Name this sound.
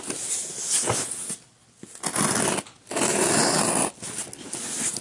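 cardboard cutting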